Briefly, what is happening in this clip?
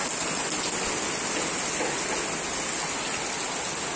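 Heavy rain falling steadily on a wet road and puddles, a constant hiss.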